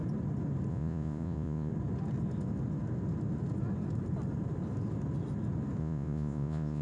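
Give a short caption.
Jet airliner cabin noise during the climb after takeoff: the engines and rushing air give a loud, steady low rumble, with a thin steady whine running over it.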